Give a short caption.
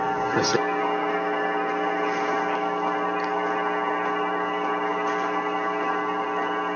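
Steady electrical mains hum, a buzz of several even tones held level throughout.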